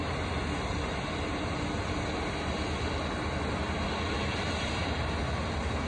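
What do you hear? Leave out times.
Pushback of an Airbus A220-300 airliner by a tug: a steady roar of engine and apron noise.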